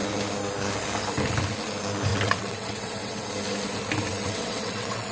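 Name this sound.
hand mixer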